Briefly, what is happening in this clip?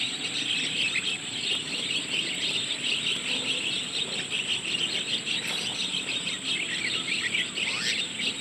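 A dense, continuous chatter of small birds chirping, mixed with insects trilling, over a steady high-pitched whine.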